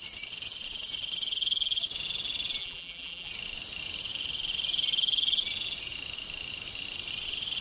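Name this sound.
cricket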